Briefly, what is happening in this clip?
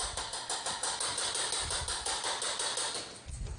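A fork beating eggs in a well of flour, clicking rapidly and evenly as it strikes the work surface.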